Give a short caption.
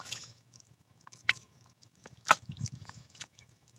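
A hand digging and squelching through soft wet mud.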